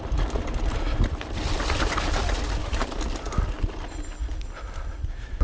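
KTM Lycan 274 mountain bike ridden over dirt singletrack, heard from a camera on the rider: tyres on the dirt, the bike rattling and knocking over bumps, and wind rumbling on the microphone, with a hard thump near the end.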